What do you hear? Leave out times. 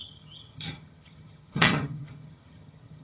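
A run of faint, quick high chirps.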